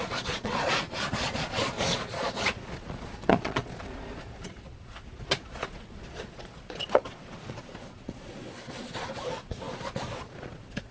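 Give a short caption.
Paintbrush scrubbing paint onto a stretched canvas.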